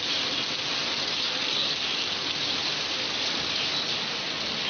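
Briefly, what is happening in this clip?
Steady rain falling on a grass lawn and garden plants.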